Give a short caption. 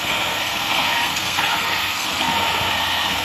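Steady machine whirr with a low hum from a handheld rotary teat-cleaning brush and the milking parlour's equipment.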